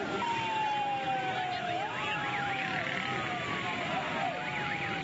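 Vehicle siren wailing: the pitch jumps up quickly and then falls slowly, repeating about every two and a half seconds, with a second, faster up-and-down tone between wails. Underneath is a steady wash of crowd and traffic noise.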